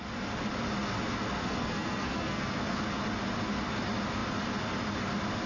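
Steady noise of a fighter jet in flight, engine and rushing air heard from inside the cockpit, with a low hum running through it. It starts abruptly.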